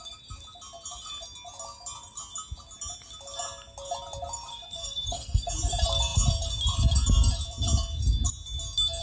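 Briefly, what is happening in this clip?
Small bells on a grazing goat herd tinkle and clank on and off.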